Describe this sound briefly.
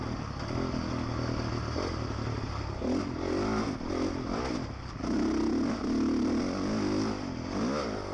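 Honda motocross bike's engine heard close up from the rider's helmet, revving up and dropping back again and again as it goes through the gears at race pace. Knocks and clatter from the bike over the bumps come through now and then.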